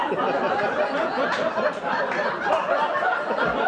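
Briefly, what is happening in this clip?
Theatre audience laughing, many people at once, with voices from the stage mixed in.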